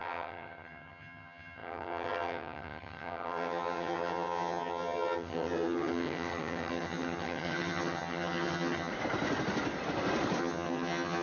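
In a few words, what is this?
passenger train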